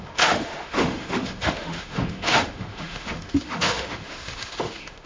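Shovels scraping and turning a hand-mixed batch of concrete and gravel on the ground, a rough scrape every second or so.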